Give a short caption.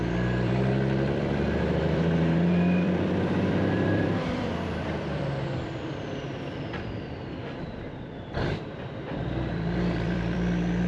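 Diesel engine of a Ford LTL9000 dump truck pulling under load.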